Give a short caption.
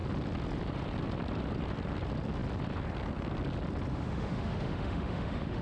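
Titanium gyroplane in flight: engine and propeller droning steadily while climbing after takeoff, mixed with heavy wind rush over the open cockpit.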